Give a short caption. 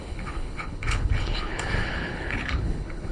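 Small clicks and light handling noises of parts being fitted by hand at a mobility scooter's tiller handlebar.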